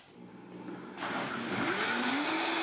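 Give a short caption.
Countertop blender whipping a liquid mix into foam. A few clicks as the lid goes on.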